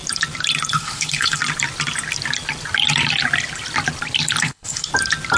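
Water drops dripping and splashing into water in many irregular small drips. About four and a half seconds in, a piano starts playing single slow, ringing notes.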